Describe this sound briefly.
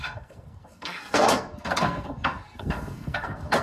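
Zinc-plated steel gas tank skid plate knocking and scraping against the Jeep's frame as it is held up by hand and the stock bolts are threaded in.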